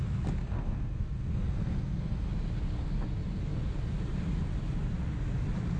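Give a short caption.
Steady, loud wind rumble on the microphone of an action camera mounted on a moving motorbike, mixed with the running of surrounding motorbike and truck traffic.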